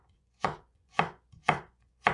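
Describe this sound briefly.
Victorinox 8-inch chef's knife chopping carrots on a wooden cutting board, each stroke a sharp knock of the blade through the carrot onto the wood.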